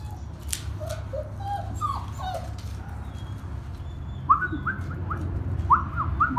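Cockapoo puppies whimpering and whining: a few short falling whines in the first half, then a quick run of about a dozen short high squeaks in the second half.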